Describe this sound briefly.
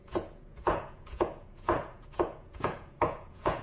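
Cleaver chopping garlic cloves on a bamboo cutting board.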